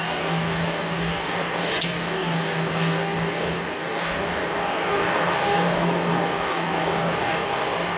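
A steady low mechanical hum over a faint hiss, with one sharp click about two seconds in.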